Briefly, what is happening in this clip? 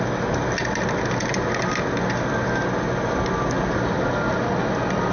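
Scattered small clicks and taps of needle-nose pliers working a power button's metal retaining nut.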